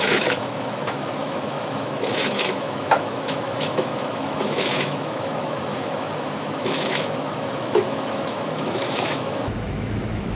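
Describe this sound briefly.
Tomatoes scooped in batches out of a large aluminium pot of water with a plastic basket.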